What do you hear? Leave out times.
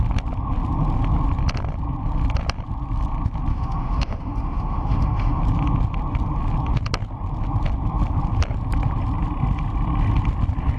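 Wind rushing over a handlebar-mounted camera's microphone with tyre and road rumble from a road bicycle ridden fast, steady and loud. Scattered short clicks and rattles come through throughout.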